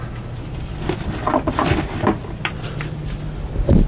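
Handling noises of tools and a boat alternator on a worktable: a scatter of light clicks and knocks, then one louder knock near the end.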